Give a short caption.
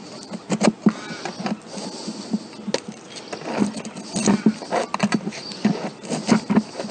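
Old drawn beeswax comb being scraped off a wooden frame's partial foundation with a hand scraper: irregular scraping strokes and small crackles and clicks as the wax breaks away.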